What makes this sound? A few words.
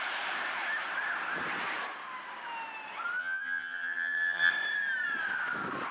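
police siren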